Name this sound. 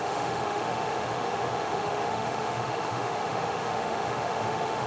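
machine hum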